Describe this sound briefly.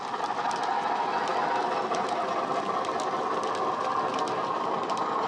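Hornby Class 50 model locomotive's DCC sound decoder playing a Class 50 diesel engine sound through its small speaker.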